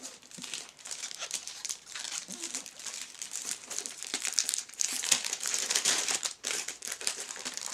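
Clear plastic wrap on a boxed book set crinkling as it is handled and pulled away, an irregular crackle that peaks about halfway through and again near the end.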